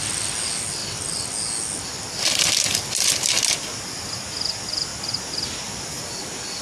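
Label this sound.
pebbles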